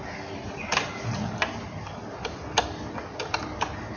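A handful of faint, sharp, irregular metal clicks as a thin steel wire is worked through a motorcycle seat-lock bracket and latch, two of them in quick succession near the end.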